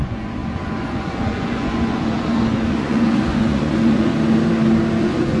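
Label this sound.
engine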